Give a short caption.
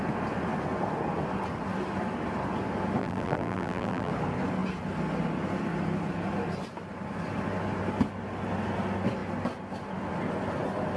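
Steady rumble of vehicle engines, with a knife scraping and cutting the husk of a young coconut.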